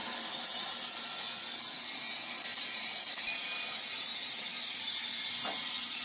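Sawmill running with a steady high hiss, with a few short sharp ticks about two and a half seconds in.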